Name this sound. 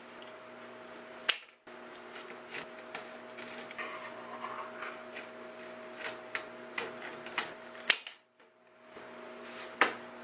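wire strippers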